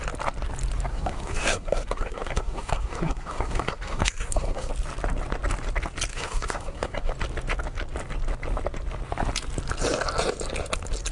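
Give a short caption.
Close-miked eating: wet smacking bites and chewing of a soft, sauce-coated chunk of braised meat, in many quick clicks and smacks, over a steady low hum.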